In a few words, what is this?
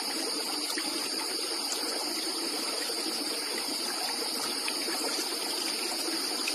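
water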